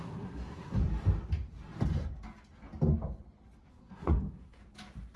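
A heavy quartz countertop slab being set down and shifted into place on wooden cabinet bases: a sliding scrape at the start, then a series of dull thumps and knocks about once a second.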